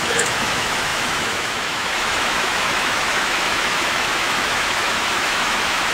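Steady, even hiss of outdoor background noise with no distinct sounds in it.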